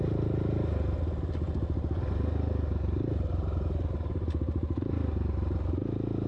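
Single-cylinder four-stroke engine of a 2008 Honda TRX400EX ATV running on a dirt trail, the throttle opening and closing as the quad slows. The sound fades out near the end.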